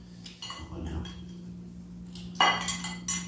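Metal spoons clinking and scraping against ceramic bowls during eating, in a string of short clinks, the loudest about two seconds in. A steady low hum runs underneath.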